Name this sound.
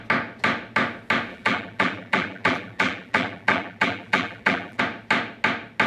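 hammer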